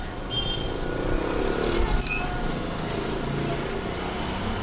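Light metallic clinks of hand tools and engine parts as a scooter's cylinder head is worked on, with one sharper ringing clink about two seconds in, over a faint low rumble.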